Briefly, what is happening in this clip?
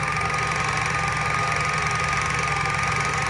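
Super 8 film projector running steadily: a slightly wavering motor whine over the fast, even clatter of the film transport.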